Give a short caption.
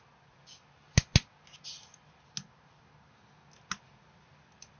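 LEGO-compatible plastic bricks clicking and snapping together as small pieces are pressed on by hand: scattered sharp clicks, some single and some in quick clusters of two or three, over a faint steady low hum.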